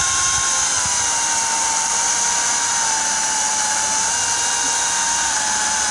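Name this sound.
chainsaw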